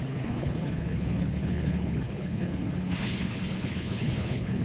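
LiAZ-5292.21 city bus under way, heard from inside: the diesel engine's steady hum with road noise. About three seconds in, a burst of hissing lasts about a second and a half.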